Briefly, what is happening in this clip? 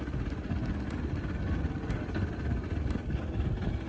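Bass boat's outboard motor running, a steady low rumble.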